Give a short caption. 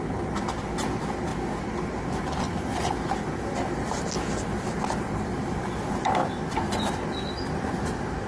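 Scattered light taps and scuffles over a faint steady hum, kittens moving about in a wire cage, with three sharper knocks.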